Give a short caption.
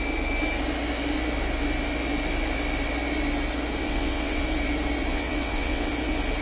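Cruise N Comfort 12-volt air conditioner running with a steady whirring hum and a faint high whine while refrigerant is charged into it from a can.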